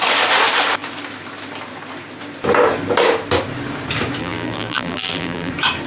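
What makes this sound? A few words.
coffee grinder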